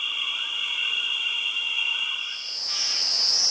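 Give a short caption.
Insect chorus.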